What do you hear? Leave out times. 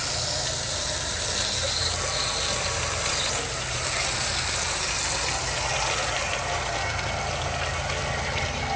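Water gushing and splashing out of an RV water heater's open anode-rod drain port while a tank flush wand on a garden hose sprays inside the tank, washing out built-up calcium and lime sediment. The sound of running water is steady throughout.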